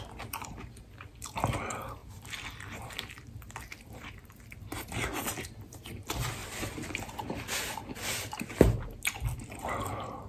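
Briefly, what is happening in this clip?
A man biting into and chewing a vegetarian burrito close to the microphone.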